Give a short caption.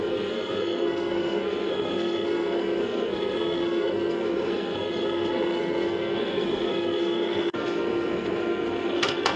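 Induction cooktop set at 1300 W heating a wok of water.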